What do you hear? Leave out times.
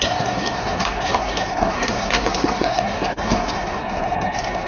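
A Keeshond dog chewing a small piece of meat: a string of irregular, faint wet clicks and smacks of jaws and lips, starting after a brief silence, over a steady faint hum.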